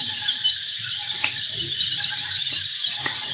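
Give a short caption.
Steady, high-pitched chorus of insects buzzing in the forest trees, with a few faint clicks.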